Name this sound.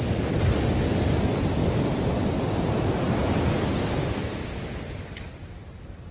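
ocean waves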